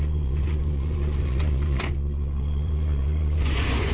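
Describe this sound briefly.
Fire truck's Cummins diesel engine idling with a steady low hum.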